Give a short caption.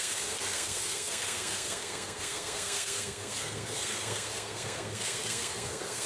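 Wind buffeting the microphone over splashing, choppy water, with a steady low hum underneath.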